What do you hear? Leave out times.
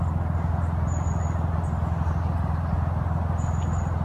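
Narrowboat diesel engine idling with a steady low hum.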